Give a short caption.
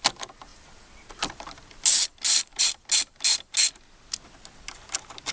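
Hand socket ratchet clicking in short bursts of rapid clicks with pauses between, as the car battery's terminal nuts are worked loose and done up.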